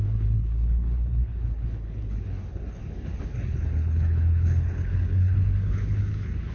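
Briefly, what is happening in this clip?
Freight train rolling past with a steady low rumble.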